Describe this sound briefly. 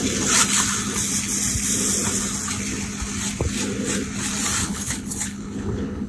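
Salt shaken from a plastic shaker onto ice cubes in a plastic tub: a soft, grainy patter of falling grains.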